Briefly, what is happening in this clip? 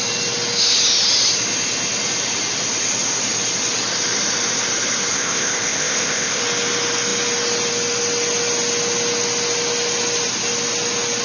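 KOMO CNC router running and cutting wood, a loud steady high hiss of spindle and cutter.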